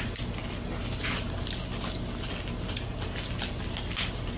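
Sticky rice being squeezed and kneaded by hand: faint soft squishes over a steady low hum, with two sharp clicks, one about half a second in and one near the end.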